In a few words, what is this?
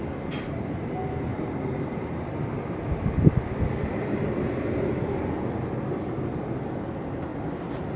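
room tone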